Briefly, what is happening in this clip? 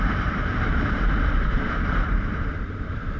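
Motorbike riding at low speed: its small engine runs under steady wind rushing over the camera microphone.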